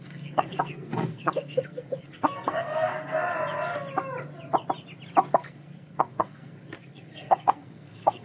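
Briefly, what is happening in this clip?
Chickens clucking while foraging, with many short sharp taps throughout as they peck at a hard dirt floor.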